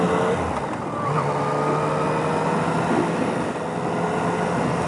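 Motorcycle engine running steadily under way, its note dropping out briefly about half a second in and picking up again a moment later.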